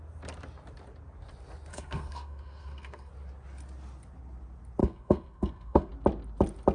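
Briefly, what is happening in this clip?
Knocking on a front door.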